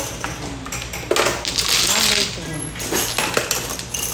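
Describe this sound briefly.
Mahjong tiles clacking and clattering against one another as they are shuffled face-down by hand across the table.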